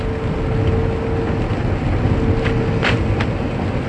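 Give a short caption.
A car on the move.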